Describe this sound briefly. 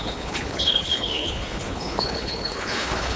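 Woodland birds calling.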